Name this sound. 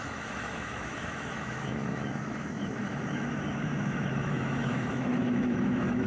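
gas torch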